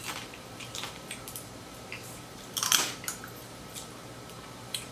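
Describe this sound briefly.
Boiled blue crab shells being cracked and pulled apart by hand.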